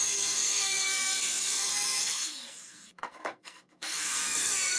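Electric circular saw cutting through steel rectangular tubing with a loud, high screech. About two and a half seconds in the cut eases off and the sound falls away, with a few brief knocks. At about four seconds the saw bites into the steel again at full screech.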